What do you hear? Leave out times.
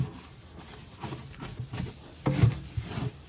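Quick, irregular scrubbing strokes on a soapy stainless steel sink, with a few louder knocks.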